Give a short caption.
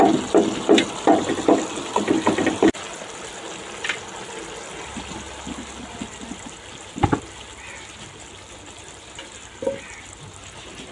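A wooden spoon stirs a bottle gourd curry simmering in a non-stick wok. It knocks against the pan a few times.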